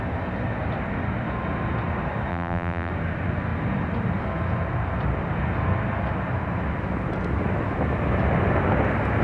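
Boeing 737-700's twin CFM56-7B turbofan engines at takeoff thrust during the takeoff roll: a steady jet roar that grows louder toward the end.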